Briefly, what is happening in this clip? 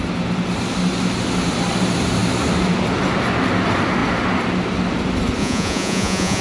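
Seoul Line 7 subway train running into the station behind the platform screen doors, a steady low hum and rumble as it slows to a stop.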